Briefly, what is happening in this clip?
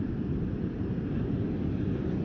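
Ocean surf washing and breaking in the shallows, mixed with a steady low rumble of wind buffeting the microphone.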